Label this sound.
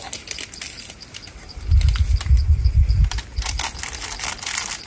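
wind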